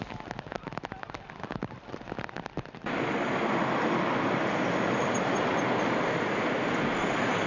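Irregular taps and patter at first, then a sudden switch about two and a half seconds in to a loud, steady hiss of heavy rain pouring down in a cloudburst.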